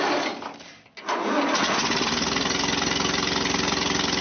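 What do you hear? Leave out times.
International 414 tractor engine turning over and running on a jump-start from a completely dead battery.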